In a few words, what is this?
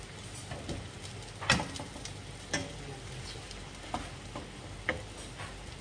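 spatula and pan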